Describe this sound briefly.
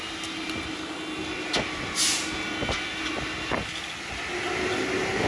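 Automated side-loading garbage truck compacting a load of bottles and cardboard in its hopper. The engine revs and the hydraulic pump whines in three long cycles. Scattered clanks and knocks of the load run through it.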